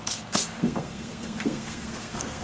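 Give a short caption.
Cloth rustling and rubbing in soft, scattered brushes as a lined fabric bag is turned right side out by hand.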